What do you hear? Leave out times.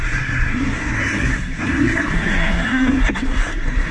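Single-cylinder two-stroke engine of a KTM SX 150 motocross bike racing, revving up and falling back again and again as the throttle is opened and shut.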